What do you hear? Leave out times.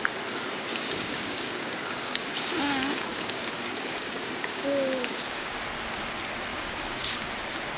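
River water rushing steadily.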